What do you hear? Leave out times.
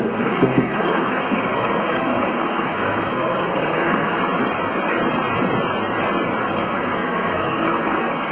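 A historic sawmill's frame saw and its belt drives running, a steady dense mechanical clatter and rush that fills the shed.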